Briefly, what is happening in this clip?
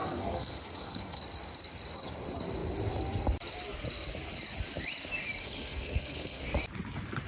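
A cricket chirping steadily.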